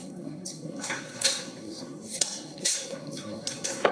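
Close-up eating sounds of soft braised pork leg being chewed: wet smacks and clicks of mouths and fingers at irregular intervals, a sharper one near the end, over a steady low hum.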